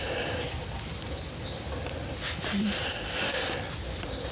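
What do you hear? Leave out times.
Steady high-pitched insect drone, like crickets in summer grass, with intermittent rustling of small dry sticks being handled to feed a small wood fire.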